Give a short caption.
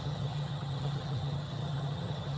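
A steady, unbroken mechanical drone, low and loud, with a faint high whine over it, like running machinery.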